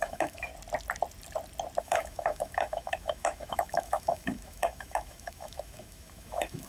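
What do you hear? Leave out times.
Thick cream, sugar and maltose mixture boiling in a saucepan.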